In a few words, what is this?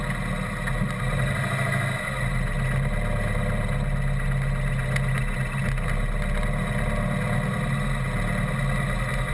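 vehicle engine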